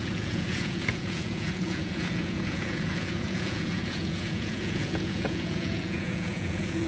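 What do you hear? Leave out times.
Chicken strips and onion frying steadily in a pan, stirred with wooden spatulas, with a low steady hum underneath.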